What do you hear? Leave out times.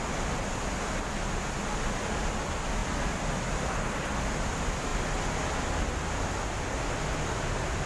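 Steady rush of a glacier-fed waterfall pouring through a rock gorge inside the mountain.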